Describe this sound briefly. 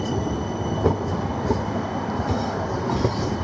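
Low-floor articulated trams passing close.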